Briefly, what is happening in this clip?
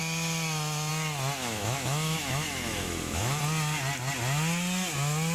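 Two-stroke chainsaw running at high revs, its note dipping and climbing again several times as the throttle is eased and opened.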